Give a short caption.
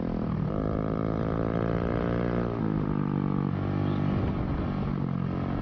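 Honda Beat automatic scooter with a stock engine, revving through a CLD aftermarket racing exhaust. The revs climb, hold high and drop back several times, with a rising and falling engine note.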